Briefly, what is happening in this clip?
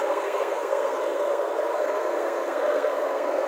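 Diesel engines of a Mahindra tractor and a JCB 3DX backhoe loader running.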